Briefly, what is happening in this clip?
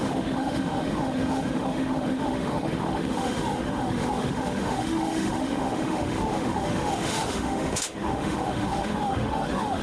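Police cruiser siren in a fast yelp, its pitch sweeping rapidly over and over, over the cruiser's engine and road noise during a high-speed pursuit.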